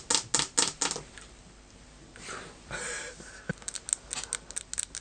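Long acrylic nails tapped rapidly against teeth, making quick sharp clicks. They come in two runs, with a soft breathy pause around the middle.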